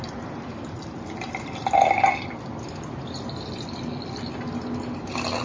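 Red grape juice pouring in a thin stream into a tall glass over ice and fruit, with a brief louder gurgle about one and a half seconds in.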